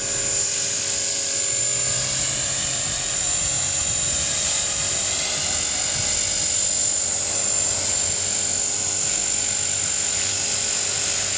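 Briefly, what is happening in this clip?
Electric T-Rex 450-clone RC helicopter in flight: a steady high-pitched motor whine over the buzz of the spinning rotors.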